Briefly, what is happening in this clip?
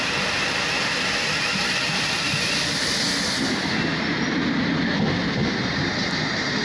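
Thameslink electric passenger train running into a station platform. A steady rumble grows louder.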